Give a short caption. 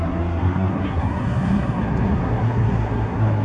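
Steady street traffic noise.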